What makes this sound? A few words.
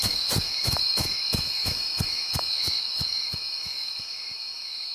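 footsteps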